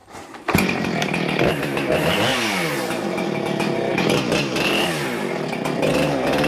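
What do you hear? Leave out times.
Husqvarna 455 Rancher gas chainsaw cutting up a thick fallen tree branch, its engine revving up and down under load.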